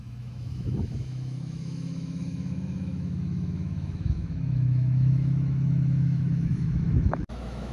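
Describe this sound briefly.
A pickup truck towing a tractor on a flatbed trailer drives past.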